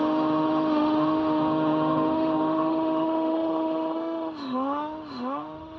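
Mercedes OM606 straight-six turbo-diesel revved up and held steady at high revs for about four seconds, then two quick dips in revs and a drop-off near the end. Its custom-ground injection pump lets this diesel rev to around 7000 rpm.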